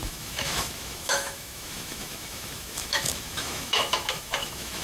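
Light metallic clicks and clinks from hands working on a lathe tailstock as it is adjusted toward the tool to correct a taper: a single click about a second in, then two quick clusters of ticks in the second half.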